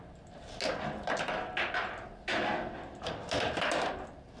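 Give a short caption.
Table football game in play: the hard ball knocking against the plastic figures and the table's sides, with rods slammed and spun. Irregular sharp knocks and thuds, often two or three in quick succession.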